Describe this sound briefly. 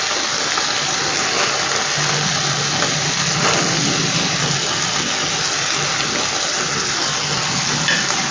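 Chicken frying in sauce in an enamelled pan, with a steady sizzle. A few sharp clicks and scrapes come from a utensil stirring against the pan.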